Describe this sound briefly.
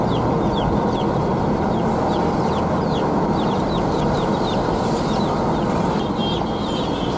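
Steady road and engine noise inside a moving vehicle's cabin.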